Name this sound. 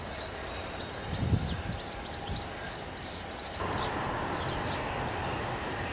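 bird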